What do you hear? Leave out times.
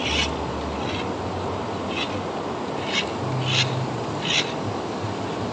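Steady rush of a flowing river, with about eight short, hissy bursts scattered through it.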